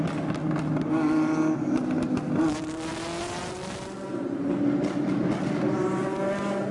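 Ferrari F40's twin-turbo V8 revving hard in a tunnel, twice climbing in pitch, with a loud hissing rush between the two revs.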